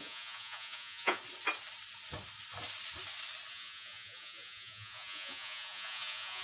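Chopped onion and garlic sizzling steadily in hot oil in a non-stick frying pan. A spatula stirs them, knocking against the pan several times between about one and three seconds in.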